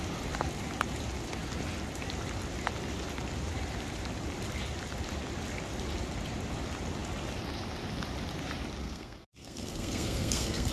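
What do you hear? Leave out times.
Steady rain falling, with a few separate drops ticking sharply.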